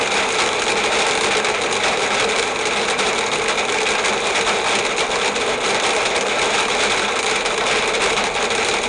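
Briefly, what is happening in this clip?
Hail and torrential rain drumming on a car's roof and windscreen, heard from inside the car: a loud, dense, unbroken clatter.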